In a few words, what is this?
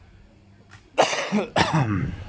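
gunshots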